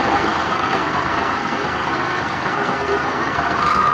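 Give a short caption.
Swaraj 735 FE tractor's three-cylinder diesel engine and gearbox running steadily in reverse gear, recorded close to the transmission. The noise is the reverse-gear complaint that shows on releasing the throttle, whose cause the mechanic does not yet know.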